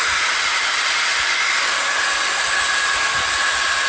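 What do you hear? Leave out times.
Corded power drill spinning a sanding pad against a walnut and cherry bowl turning on a wood lathe: a steady motor whine over the hiss of abrasive on wood.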